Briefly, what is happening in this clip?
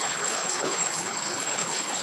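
Insects, such as crickets, buzzing steadily at one high pitch over a faint outdoor hiss.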